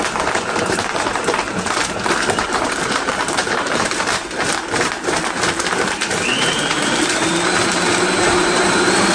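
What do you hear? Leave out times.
Vitamix 5200 blender crushing ice and fruit.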